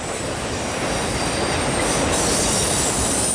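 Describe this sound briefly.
A GE Dash 9-40CW freight locomotive's air horn sounds a long, a long, a short and a long blast, the standard grade-crossing signal.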